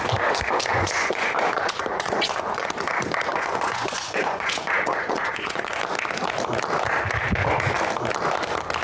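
A small group of people applauding, many hands clapping steadily.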